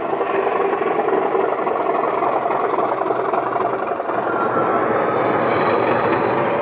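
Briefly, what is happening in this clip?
DCC sound decoder in a model BR Class 37 diesel locomotive, playing the Class 37's English Electric engine sound through an EM2 bass speaker as the loco runs past hauling wagons. The engine sound is steady.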